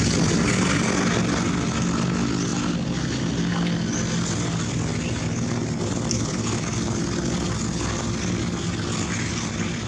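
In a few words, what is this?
engine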